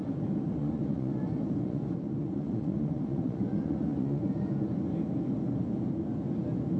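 Steady low roar inside the cabin of a Boeing 767-300ER in flight: engine and airflow noise heard from a window seat beside the wing as the airliner climbs after takeoff.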